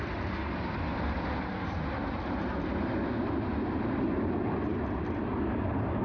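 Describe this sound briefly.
Jet engine noise from a formation of Aermacchi MB-339 jets flying overhead.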